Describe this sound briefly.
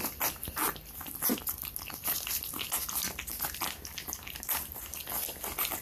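Several young puppies lapping and slurping soupy mush from a stainless steel feeding pan: a steady run of small, irregular wet clicks and smacks.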